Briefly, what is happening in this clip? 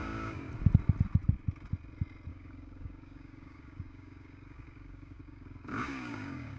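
Honda CRF450X single-cylinder four-stroke dirt bike engine running on the throttle, its pitch rising and falling.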